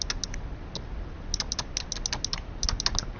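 Stylus tapping and ticking on a pen tablet as it writes, light clicks coming in quick clusters with short gaps between them.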